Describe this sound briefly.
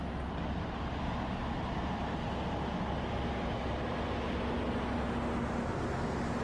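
Steady highway traffic noise of vehicles and trucks running on a bridge.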